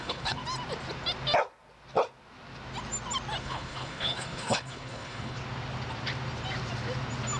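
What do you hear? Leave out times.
Borador puppies yipping and whimpering in short scattered calls as they play.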